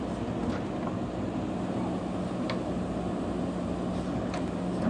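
Diesel engines of several JCB backhoe loaders running steadily under load as their hydraulic arms work, with a few short knocks, the loudest about two and a half seconds in.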